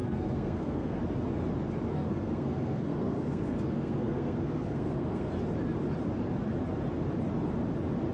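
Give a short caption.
Steady cabin noise of a Boeing 737-700 heard from a passenger seat: its CFM56-7B jet engines and the airflow over the fuselage make an even, low rumble with no change in pitch or level.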